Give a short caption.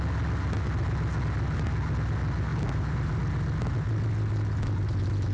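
A loud car engine and exhaust recorded on the car itself, distorted by the overloaded microphone. It runs steadily as the car cruises.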